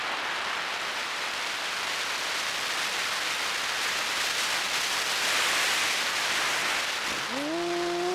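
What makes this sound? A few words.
model airplane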